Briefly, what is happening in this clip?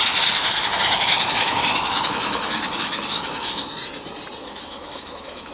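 Small live-steam garden-railway locomotive on 32 mm gauge track, approaching and passing close by with a hissing, rushing exhaust.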